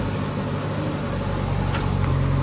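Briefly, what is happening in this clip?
JCB 3DX backhoe loader's diesel engine running under digging load, its level rising and falling as the hydraulic arm works. Several sharp knocks and clanks from the bucket and boom.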